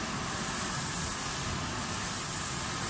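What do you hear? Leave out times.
Automatic spray-painting machine for cabinet doors.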